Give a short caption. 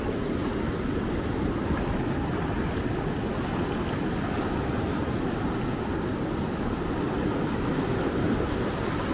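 Atlantic Ocean surf breaking and washing up the beach in a steady rush.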